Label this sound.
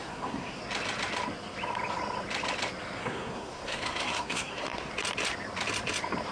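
clicks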